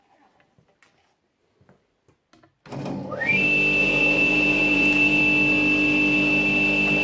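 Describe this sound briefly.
Light handling clicks.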